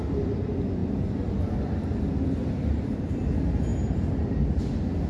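Steady low rumble of airport apron traffic: vehicle engines and ground equipment running around a parked airliner.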